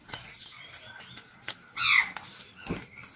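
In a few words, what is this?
book pages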